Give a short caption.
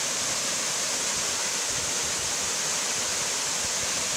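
Small creek waterfall spilling over layered rock ledges: a steady rush of falling water.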